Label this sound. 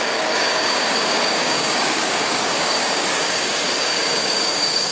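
train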